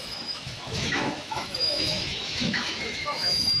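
Automatic cardboard-box packing machine for LED products running: irregular mechanical clatter and knocks, with brief high-pitched squeals every second or two.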